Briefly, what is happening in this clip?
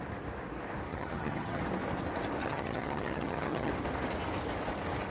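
Tinplate model train running on metal track, a steady rattling clatter of wheels and coaches.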